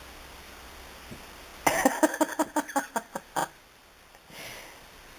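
A person laughing in a quick run of about a dozen "ha" bursts that fade away, followed by a breath out.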